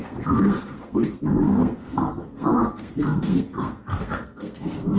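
Shih Tzu and puggle puppies play-fighting, with a string of short growls, one or two a second.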